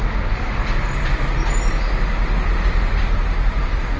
walking in the Noisy street, Sony PCM D50 + Soundman OKM II